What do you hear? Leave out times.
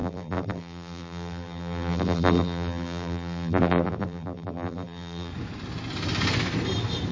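Ride inside a moving auto-rickshaw.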